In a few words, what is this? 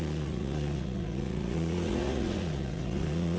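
UTV engine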